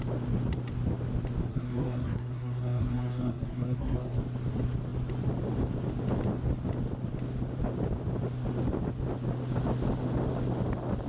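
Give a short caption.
Motorboat engine revving up as the boat gets underway.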